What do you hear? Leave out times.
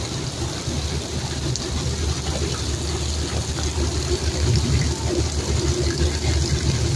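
Heavy rain falling steadily, an even hiss.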